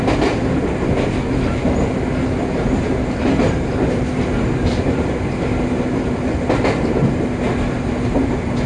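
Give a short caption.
Electric multiple-unit train heard from inside a passenger car while running: a steady low motor hum over the rumble of the wheels.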